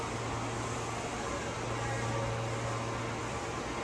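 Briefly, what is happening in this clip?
Osaka Metro 23 series subway train standing at an underground platform with its doors open, its equipment giving a steady low hum over the station's ambient noise.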